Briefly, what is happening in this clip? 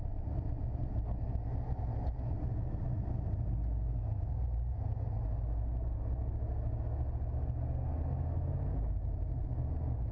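Steady low rumble of engine and road noise inside the cab of a 1995 Chevrolet C/K 1500 pickup driving along a road.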